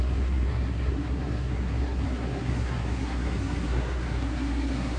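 Vehicle driving through a tunnel: a steady low engine drone under a constant rush of tyre and road noise on a wet road surface.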